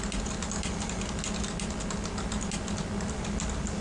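Typing on a computer keyboard: a quick, uneven run of key clicks as a sentence is typed, over a steady low hum.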